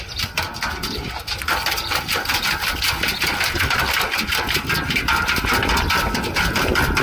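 Husky puppy pawing and splashing water in a stainless steel bowl: a rapid, dense run of splashes and slaps, busiest in the middle and easing off near the end. A low wind rumble on the microphone runs underneath.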